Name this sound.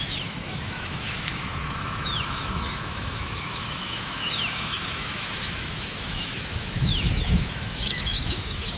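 songbird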